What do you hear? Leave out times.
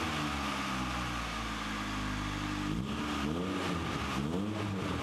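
Honda Civic VTi's four-cylinder VTEC engine running through a Power Rohr aftermarket exhaust and mid pipe. It idles steadily and is blipped in short revs again and again, each rising and falling quickly, often two or three in a row.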